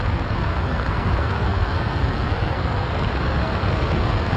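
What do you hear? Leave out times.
RS-25 liquid-hydrogen/liquid-oxygen rocket engine firing steadily on a test stand during a long-duration hot-fire: an even, unbroken rush of noise with a deep rumble underneath.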